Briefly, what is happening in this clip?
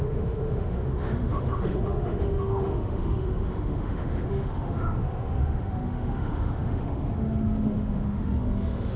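Electric commuter train heard from inside the carriage.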